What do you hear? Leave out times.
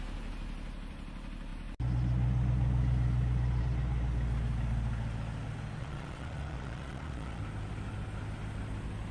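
Diesel semi-truck engines running at low speed, a steady low drone.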